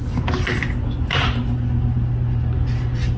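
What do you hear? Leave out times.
Irregular light clicks and knocks from a shoe being handled and put on, over a steady low hum.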